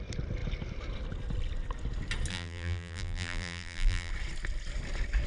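Choppy sea water sloshing and splashing against a boat's hull, with wind rumbling on the microphone and a few light knocks.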